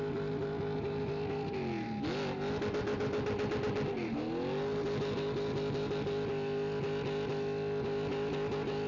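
Super stock race car's engine held at high revs in a stationary burnout, its rear tyres spinning and smoking. The revs dip briefly twice, at about two and four and a half seconds in, and climb straight back.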